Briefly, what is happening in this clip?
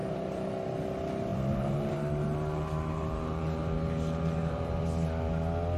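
Small 3.3 hp outboard motor pushing a kayak at speed.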